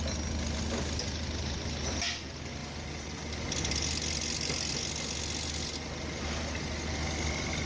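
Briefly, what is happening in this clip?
Mazda car engine running with the air-conditioning compressor engaged, a steady low hum; the compressor is the part said to be noisy.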